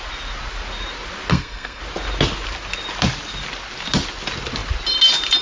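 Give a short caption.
Machete chopping a dry wooden pole.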